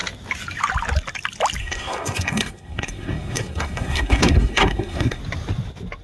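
A catfish in a landing net being brought aboard and set down on the boat floor: water splashing and dripping off the net, with a run of knocks and thumps, the loudest a little past halfway.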